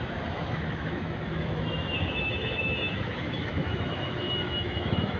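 Heavy road traffic at close range: many idling and running vehicle engines blend into a steady, dense din. A thin high tone sounds faintly about one and a half seconds in and again near the end.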